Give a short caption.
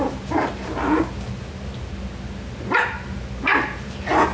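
Coton de Tulear puppies yipping and barking in play while they wrestle.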